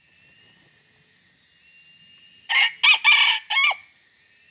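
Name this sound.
junglefowl rooster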